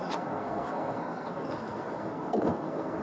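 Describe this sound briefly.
Porsche Boxster's door latch clicking and the door being opened.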